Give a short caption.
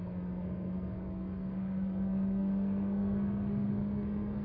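Honda Civic 1.8 i-VTEC inline-four engine accelerating hard.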